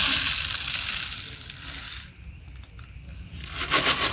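Dry grain pouring out of a plastic jar into a plastic tray, a hissing rattle of grains. It starts suddenly, eases off after about two seconds, and pours strongly again near the end.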